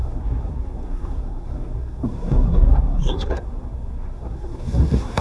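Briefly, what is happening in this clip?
Car driving slowly, heard from inside through a dashcam.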